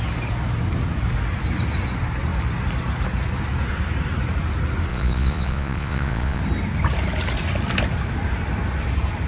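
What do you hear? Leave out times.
Steady sloshing and trickling of water with a low rumble under it. A couple of faint clicks come early, and short faint high chirps come now and then.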